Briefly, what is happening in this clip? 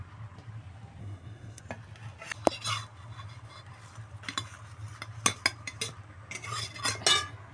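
A spatula scraping and clinking against a wok-shaped pan and a steel plate in irregular bursts, with sharp clicks, as cooked rice-flour pancakes are loosened and lifted out. A low steady hum lies underneath.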